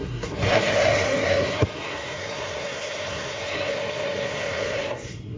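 Ideal Power Tools IDSR210 electric pressure washer (210 bar, induction motor) spraying: the loud hiss of the high-pressure water jet from the gun over the steady hum of the running pump. It starts a little under half a second in, with a sharp click about one and a half seconds in, and cuts off about four and a half seconds in when the trigger is released.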